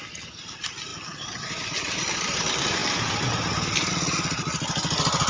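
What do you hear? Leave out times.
Motorcycle engines running close by, with an even pulsing beat, growing steadily louder as the bikes approach.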